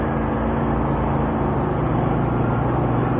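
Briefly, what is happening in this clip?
ATV engine idling steadily, a constant low hum with no revving.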